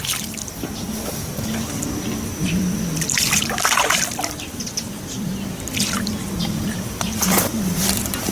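Hooked fish splashing at the water surface as it is played on a fishing pole: irregular slaps and splashes, loudest about three seconds in and again near the end.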